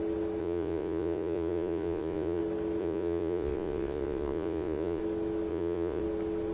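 A steady hum made of two constant tones, under a faint even hiss: the background noise of the recording during a pause, with no sound event in it.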